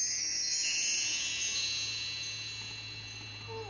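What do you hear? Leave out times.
Chimes struck in a quick upward run.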